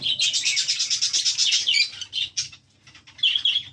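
Budgerigars chattering in a fast run of high, rapid chirps. The chatter breaks off briefly about three seconds in, then resumes.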